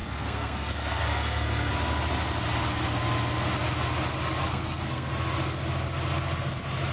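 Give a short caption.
Diesel locomotives hauling passenger trains past, with a steady engine rumble and wheels on the rails.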